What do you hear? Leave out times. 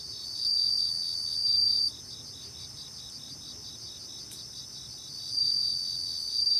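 Crickets chirping.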